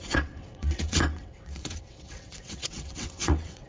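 Kitchen knife slicing through a white onion and hitting a wooden cutting board: three sharp chops, with lighter cuts between them.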